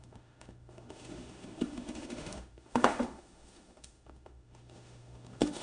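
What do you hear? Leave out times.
Packing tape on a cardboard shipping box being slit with a utility knife and torn away, and the cardboard flaps pulled open.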